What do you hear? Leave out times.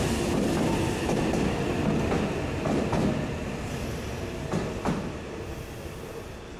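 Meitetsu 2000 series μSKY electric multiple unit arriving.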